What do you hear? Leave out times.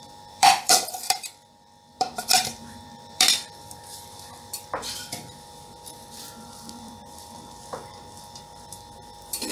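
Metal spoon clanking and scraping against a large aluminium pot while boiled rice is mixed with fried vegetables and chicken.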